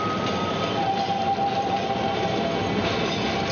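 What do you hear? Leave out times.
Old Calcutta electric tramcars running through a busy road junction amid city traffic: a steady rumble and clatter of wheels on rails.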